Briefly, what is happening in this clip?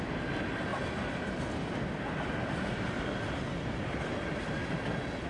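Freight train cars rolling through a grade crossing: a steady rumble of wheels on rail, with the crossing bell ringing faintly throughout.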